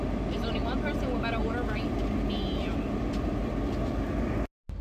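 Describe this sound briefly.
Steady rumble inside a car cabin with the engine running, under indistinct voices.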